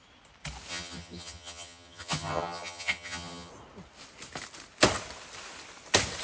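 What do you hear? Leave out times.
Dry bamboo stems and leaf litter rustling as a bamboo clump is worked by hand, broken by several sharp cracks and knocks.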